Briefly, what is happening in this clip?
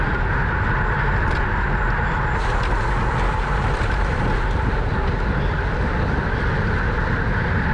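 Steady wind rushing over the microphone of a camera mounted on a racing bicycle moving at about 23 to 29 mph, mixed with tyre noise on the road.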